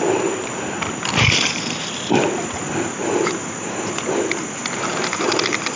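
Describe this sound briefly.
Insects shrilling in a steady high drone.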